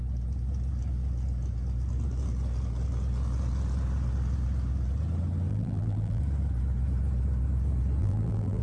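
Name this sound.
truck engine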